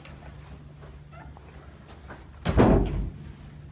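A door shuts with one loud bang about three seconds in, dying away within half a second, over a steady low hum of room tone.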